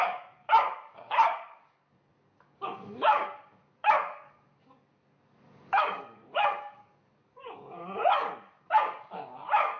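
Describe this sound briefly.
Great Dane puppy barking repeatedly at a hand brush on the floor, in short loud barks that come in clusters of two or three with brief pauses between them.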